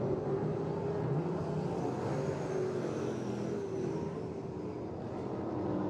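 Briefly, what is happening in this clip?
V8 dirt-track race sedans running laps together, several engines rising and falling in pitch as the cars accelerate and lift around the oval.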